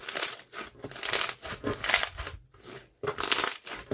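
Beaded green slime squeezed and kneaded by hand, giving a run of crackly, crunchy squishes as the beads are pressed through it, with a short pause about three seconds in.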